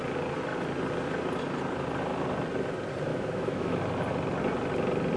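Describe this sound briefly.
Car engine and road noise heard from inside the cabin while driving slowly, a steady hum.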